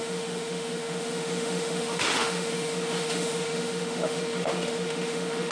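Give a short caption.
Wooden spoon knocking and scraping against a stainless-steel electric skillet while diced chicken and canned green chilies are stirred.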